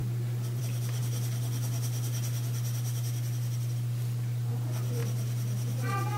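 Graphite pencil scratching across drawing paper in sketching strokes, over a steady low electrical hum. A voice is heard briefly near the end.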